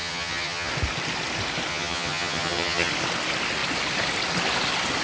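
Shallow water running over bare rock slabs: a steady, even rush that grows slightly louder.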